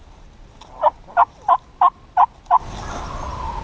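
A series of six loud, evenly spaced turkey yelps, about three a second, in the rhythm of a hen's yelp sequence. A steady low rumble follows near the end.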